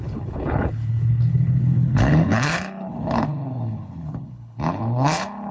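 Nissan 370Z's 3.7-litre V6 heard at its aftermarket exhaust tips, mufflers deleted: idling, then revved twice, about two and a half seconds apart, each rev climbing to a loud rasp and falling back to idle.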